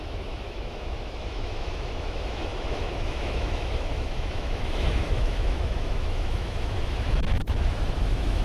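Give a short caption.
Heavy surf breaking and washing up a sand beach, a continuous rush that swells and eases, with wind rumbling on the microphone.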